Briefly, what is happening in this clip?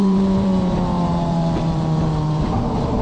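Sport motorcycle engine under way, heard from on board.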